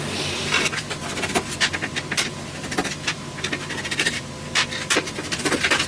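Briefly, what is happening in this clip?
Scattered faint clicks and taps as a router's bare circuit board is handled by hand.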